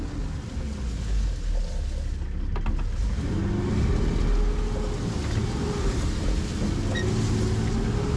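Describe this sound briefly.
Off-road 4x4's engine revving under load on a trail, in several long rises and falls of pitch over a heavy low rumble.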